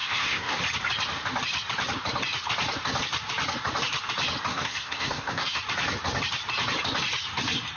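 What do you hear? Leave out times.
Passenger coaches of an express train rushing past at speed, steel wheels running on the rails with a rapid, dense clatter.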